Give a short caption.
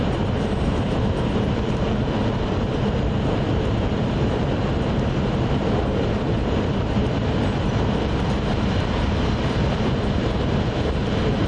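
Cabin noise inside an E5 series Shinkansen car cruising between stations: a loud, steady low rumble with a rushing hiss above it, unchanging throughout.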